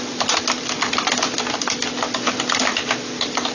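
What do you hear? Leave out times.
Typing on a computer keyboard.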